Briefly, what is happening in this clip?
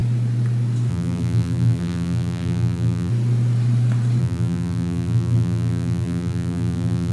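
A steady low hum that holds one unchanging pitch throughout.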